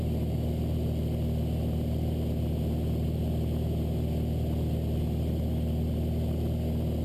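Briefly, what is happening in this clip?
Steady drone of a Cessna 182's engine and propeller in flight, with a rush of air.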